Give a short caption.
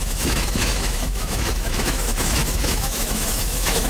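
Open-sided passenger car of a steam train rolling along the track: a steady low rumble with frequent rattles and clicks from the car and wheels, and passengers' voices under it.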